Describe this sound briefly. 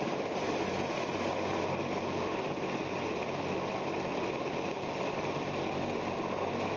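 Helicopter running steadily while it sits on the ground at a landing zone, a loud even rush of engine and rotor noise.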